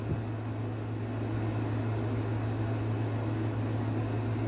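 Steady low hum with an even hiss under it, a constant room drone of the kind a running fan or air-conditioning unit makes.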